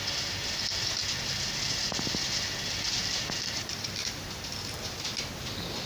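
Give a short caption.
A small knife cutting raw cauliflower florets into small pieces over a steel plate, making crisp, irregular snicks and clicks.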